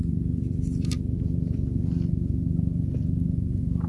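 A motor running steadily: a low, even drone with a few faint ticks over it.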